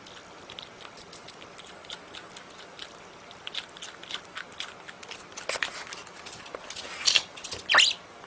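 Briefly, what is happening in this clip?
A prairie dog chewing and crunching a slice of raw cucumber: a quick run of crisp, wet clicks.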